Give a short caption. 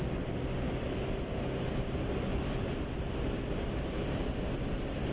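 Motor scooter riding at speed: strong wind rush on the microphone over the engine's steady low hum, which the rider calls smooth.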